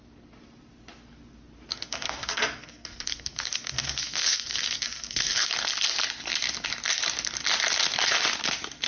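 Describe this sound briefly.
Foil trading-card pack wrapper being torn open and crinkled by hand.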